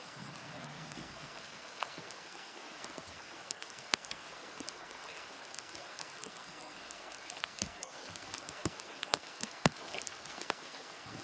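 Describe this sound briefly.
A knife peeling and cutting a beetroot, heard as scattered short clicks and scrapes over a steady background hiss.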